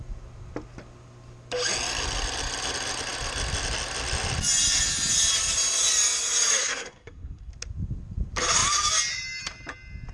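Cordless circular saw starting up and cutting through a wooden board for about five seconds, the sound growing harsher as the blade works through the wood. A second short run follows near the end, the motor winding down afterwards with a falling whine.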